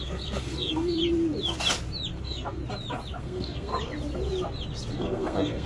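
Chickens clucking, over a steady run of short, high, falling chirps several times a second. A brief sharp rustle about two seconds in.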